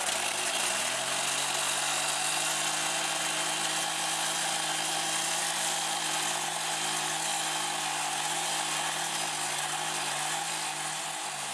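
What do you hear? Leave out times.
Two-stroke petrol rail cut-off saw running at full speed, its abrasive disc grinding through a steel rail with a steady high hiss.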